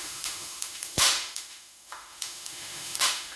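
Whole spices, cumin seeds among them, crackling in hot oil in a frying pan as they temper: scattered sharp pops at irregular intervals, two louder ones about a second in and near the end.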